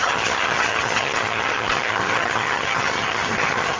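Audience applauding, a dense patter of many hands clapping, which cuts off suddenly at the end.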